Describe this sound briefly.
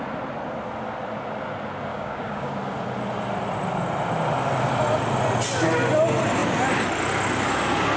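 Fire engines responding.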